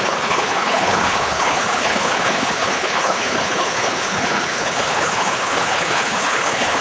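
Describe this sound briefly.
Shallow river flowing over rocks and stones: a steady rush of water.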